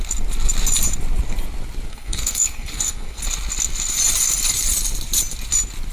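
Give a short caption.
Clear plastic parts bags crinkling and rustling as they are handled, with small metal bolts and parts clinking inside them.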